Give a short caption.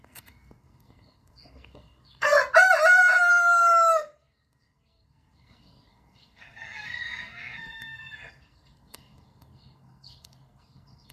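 Orpington and Marans roosters crowing.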